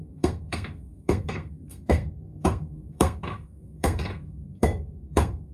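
Hand hammer striking red-hot 1095 high-carbon steel on an anvil, forging a knife blade: about two blows a second, heavier and lighter blows alternating, each with a short metallic ring, over a steady low hum.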